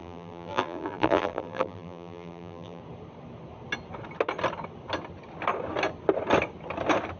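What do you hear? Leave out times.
Metal hand tools clinking and clanking as a wrench is worked on a car's underside, in irregular clusters of sharp clicks with short pauses between.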